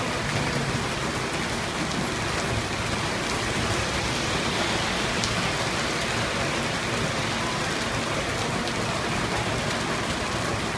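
Steady downpour of rain falling on a flooded street and pavement.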